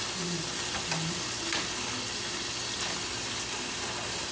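Ground beef and onions sizzling steadily as they brown in a skillet, with a utensil stirring and scraping the pan as the meat is broken up; one sharp click of the utensil on the pan a little under two seconds in.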